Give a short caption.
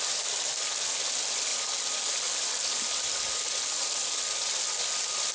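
Pumped water rushing steadily down a small 3-foot sluice box, with a faint steady high tone under it and a few light clicks.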